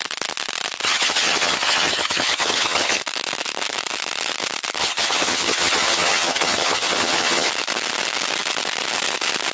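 Ajanta Kinder Joy ground-fountain firecracker spraying sparks with a dense, continuous crackle. Two sharp cracks come right at the start.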